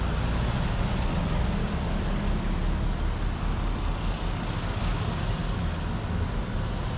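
A motor vehicle's engine running close by, with steady road and traffic noise.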